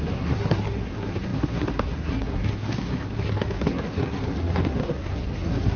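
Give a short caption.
Steady rain falling on a wet road and roofs, with many small drop patters.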